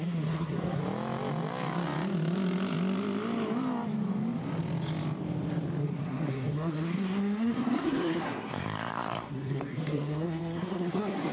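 Racing ride-on lawn mower engines running hard as several mowers go round the track. Their pitch rises and falls as the drivers accelerate and ease off, with a long rising rev about two-thirds of the way through and another near the end.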